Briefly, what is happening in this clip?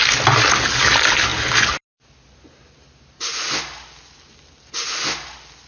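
Hands working slime in three short takes.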